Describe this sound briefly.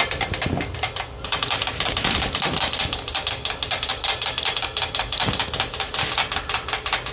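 Pet rat lapping at the metal spout of a water bottle, making a fast, even run of small clicks that stops briefly now and then.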